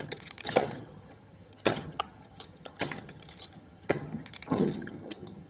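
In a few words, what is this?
poker chips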